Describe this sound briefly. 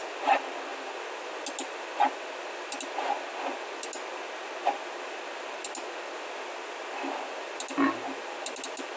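Computer mouse clicking at irregular intervals, about twenty short sharp clicks, some in quick pairs like double-clicks, over a faint steady hiss.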